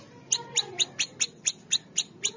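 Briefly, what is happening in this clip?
Siri-siri kecil songbird singing.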